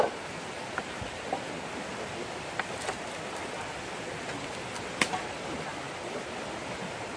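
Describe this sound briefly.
Steady rush of a nearby forest stream, with scattered sharp clicks and snaps as vine lashings are pulled tight around a wooden crossbeam and post.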